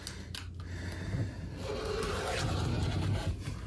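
Rotary cutter blade rolling through folded fabric along a ruler onto a cutting mat: a soft scraping cut that builds about a second in and fades just before the end, with a couple of light clicks near the start.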